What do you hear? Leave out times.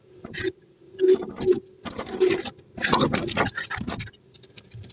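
Hand lay-up of fiberglass: chopped strand mat being pressed down by hand and a resin brush scrubbing and stippling wet resin into the mat.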